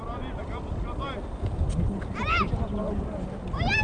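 Children's high-pitched shouts on a football pitch: one call about two and a half seconds in and another starting near the end, over steady low background noise.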